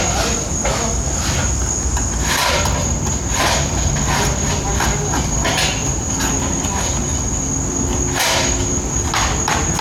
Soundscapes > Urban
street construction
how many kerrytown men does it take to mend a wall own sound recorded with iphone 16 pro voice memos app
airplane, cars, cicadas, ladders, or-crickets